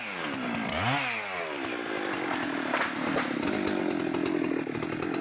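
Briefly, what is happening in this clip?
Husqvarna 390 XP two-stroke chainsaw felling a small teak tree.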